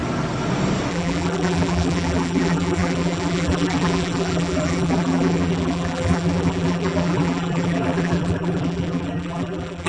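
Military truck engines running, a steady low rumble filling an enclosed concrete underpass.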